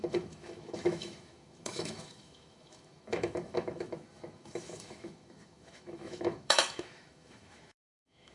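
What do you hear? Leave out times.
A spatula stirring and tossing finely chopped cabbage and carrot in a stainless steel mixing bowl.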